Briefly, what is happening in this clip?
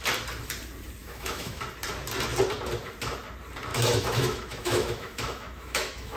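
Light handling noises of a thin plastic reflector sheet being fitted back over a TV's LED backlight strips: soft crinkles, taps and small clicks at irregular intervals.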